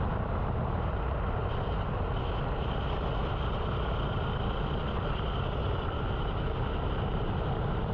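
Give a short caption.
A 13 hp rental kart's single-cylinder four-stroke engine running under load, heard from on board the kart; loud and steady, with no breaks.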